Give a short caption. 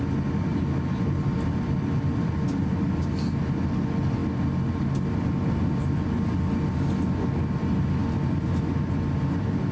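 Steady cabin hum inside an Airbus A350-900 moving on the ground.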